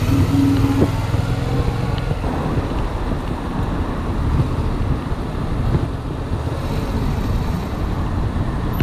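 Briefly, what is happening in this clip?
Yamaha MT-07's parallel-twin engine running at low road speed, its pitch rising and falling briefly a few times as the throttle opens and closes, over steady traffic and road noise.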